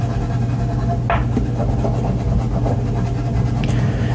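Oil pastel rubbing faintly across paper as a drawing is coloured in, with a single sharp click about a second in.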